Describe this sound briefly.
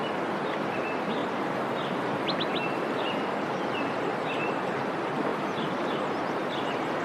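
Small birds chirping over a steady rush of falling water that slowly grows louder. The sound starts after a short dead-silent gap.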